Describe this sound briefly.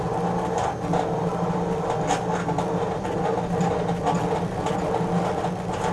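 Brother ScannCut cutting machine drawing with its draw pen: its motors whir steadily as the pen carriage and mat move.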